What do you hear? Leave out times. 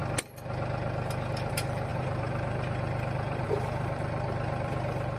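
Tractor engine idling steadily, with a few faint metal clicks from the sickle mower being hitched to the three-point linkage.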